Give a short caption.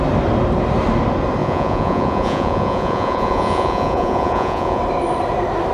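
London Underground 1996-stock Jubilee Line train running through a tunnel, heard from inside the carriage: steady rumble and rail noise with a whine that falls slowly in pitch as the train slows down.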